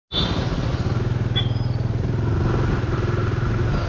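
TVS Apache 160's single-cylinder engine running steadily as the motorcycle is ridden, heard from on the bike. The sound cuts in a moment after the start, following a brief dropout.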